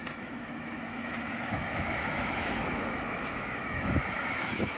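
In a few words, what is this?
car traffic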